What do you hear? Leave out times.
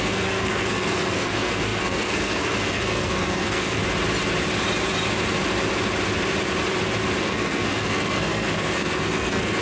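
Boat engine running steadily under way at constant speed, mixed with the rush of water and wind.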